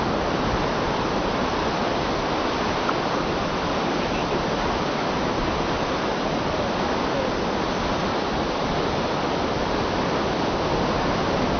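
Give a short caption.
Ocean surf washing onto a beach in a steady, continuous rush, with wind buffeting the microphone.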